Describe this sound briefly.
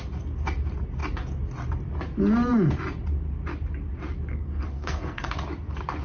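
Crunching of a rippled potato chip being bitten and chewed close to the microphone: a dense, irregular run of sharp crackles.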